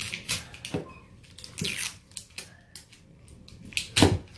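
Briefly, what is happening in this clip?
Plastic toy packaging crinkling and tearing as it is picked at and peeled by hand: irregular sharp crackles.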